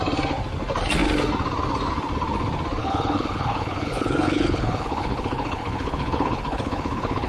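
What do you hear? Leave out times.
Dirt bike engine running at low speed, its pitch rising and falling with the throttle, with a few scattered knocks and clatter as the bike rides over a rough, rocky dirt track.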